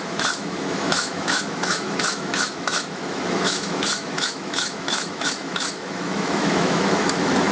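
Wire brush scrubbed back and forth over hot forged iron on the anvil, about three strokes a second with a brief pause in the middle, stopping about six seconds in. A steady fan-like hum runs underneath throughout.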